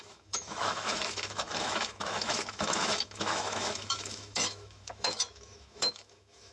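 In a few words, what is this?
digging bar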